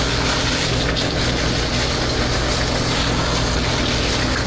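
Mister spraying a steady hiss of fine water onto dry leaf litter in a glass terrarium, wetting it down.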